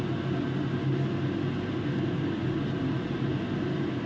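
A steady low mechanical hum with an even hiss underneath, unchanging throughout.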